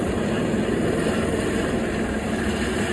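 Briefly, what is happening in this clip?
Light helicopter running at full power as it lifts off and climbs: a steady turbine whine mixed with rotor noise, with no pause throughout.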